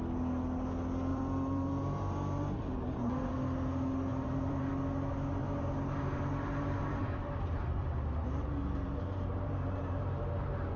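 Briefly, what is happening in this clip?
BMW E36 323i's 2.5-litre straight-six engine heard from inside the cabin, pulling hard on track with its revs climbing steadily.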